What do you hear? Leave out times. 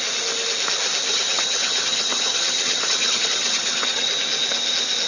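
Steady high-pitched whine from a Tacon Bigfoot 15 sensorless brushless outrunner motor and its ESC, driven at very low throttle to turn a crawler wheel slowly.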